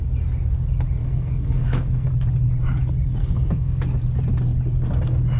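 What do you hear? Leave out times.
Truck engine idling steadily, a low hum, with scattered knocks and a brief clatter of scrap being handled.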